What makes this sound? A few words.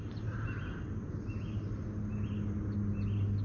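boat motor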